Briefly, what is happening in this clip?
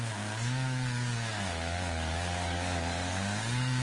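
Stihl MS880 two-stroke chainsaw on a chainsaw mill ripping a slab from a wide willow log. The engine runs continuously, its pitch repeatedly dropping and rising again as the cut loads it.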